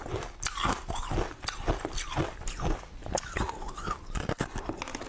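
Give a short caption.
Ice with basil seeds set in it being bitten and crunched, with rapid crackling and cracking that goes on without a break.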